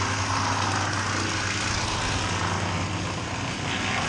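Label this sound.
engine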